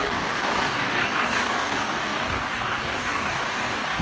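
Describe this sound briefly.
Heavy diesel truck engine idling steadily, with a few dull knocks along the way.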